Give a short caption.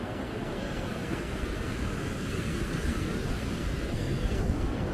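Ocean surf breaking and washing up the beach in a steady rush.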